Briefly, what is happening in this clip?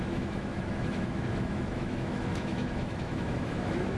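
Scania K310UB bus's 8.9-litre five-cylinder diesel and ZF Ecomat six-speed automatic gearbox heard from on board while driving, with a whine that slides slowly in pitch.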